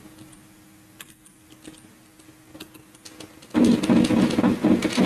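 Computer keyboard being typed on: a few faint, scattered key clicks, then a dense run of rapid keystrokes starting about two-thirds of the way in.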